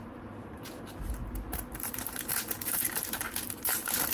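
Foil wrapper of a 1994-95 Topps Finest card pack crinkling and tearing as it is pulled open by hand, starting about halfway through with dense, irregular crackles.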